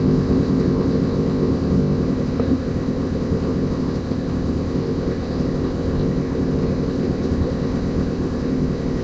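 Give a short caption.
Steady low rumble of a moving road vehicle.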